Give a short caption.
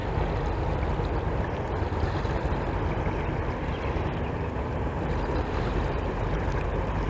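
Great Lakes freighter Walter J. McCarthy Jr. passing at a distance: a steady low rumble with a faint hum, over a wash of moving water.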